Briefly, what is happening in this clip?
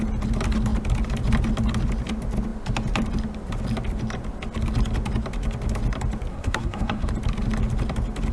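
Continuous fast typing on an FL-Esports OG87 mechanical keyboard fitted with stock FL Silent Grey Snow silent switches, in a foamless injection-molded plastic case on an MDF desk. The keystrokes come as a dense, steady stream of muted thuds with a hollow plastic case resonance.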